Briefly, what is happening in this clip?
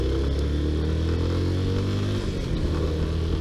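Motorcycle engine running while riding.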